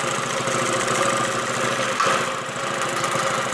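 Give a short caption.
Siruba T828-45-064M two-needle lockstitch industrial sewing machine running steadily as it stitches through fabric.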